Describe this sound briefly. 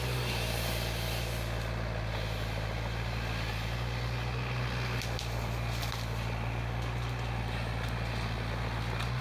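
Mini hydraulic excavator's diesel engine running in a steady drone as it works a saw head through pine branches.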